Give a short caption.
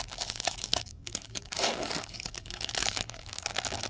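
The foil wrapper of a 2016-17 Fleer Showcase hockey card pack is torn open and crinkled by hand.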